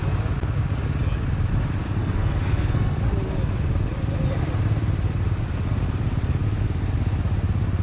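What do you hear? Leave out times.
Tractor engines running steadily as a slow line of tractors approaches, with people's voices mixed in.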